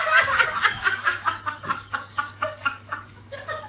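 A person laughing: a quick run of short, even laughs, about five a second, fading out near the end.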